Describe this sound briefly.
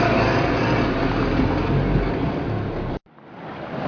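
4x4 engine running, heard from inside the cab.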